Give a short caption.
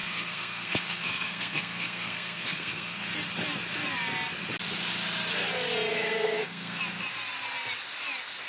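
Angle grinder with a sanding disc sanding weathered boat-wood planks, its motor whine wavering in pitch as the disc is pressed and moved over the wood.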